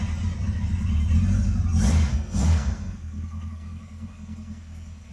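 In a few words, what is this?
motorcycle engine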